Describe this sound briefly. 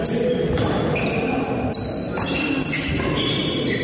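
Badminton rally: a handful of sharp racket strokes on the shuttlecock, mixed with short high-pitched squeaks of court shoes on the floor.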